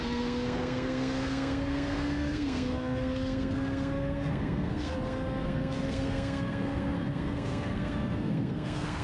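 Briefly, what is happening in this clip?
Honda CB1000R's inline-four engine running under way.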